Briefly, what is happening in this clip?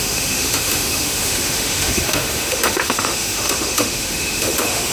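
Foosball table in play: irregular sharp clacks and knocks as the plastic figures strike the ball and the rods are worked.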